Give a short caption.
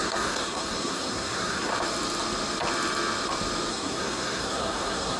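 Soldering iron reflowing dry solder joints on an amplifier circuit board.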